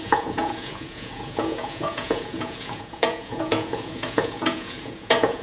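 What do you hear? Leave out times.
Chopped potato, carrot and onion pieces sizzling as they are sautéed in a metal pan.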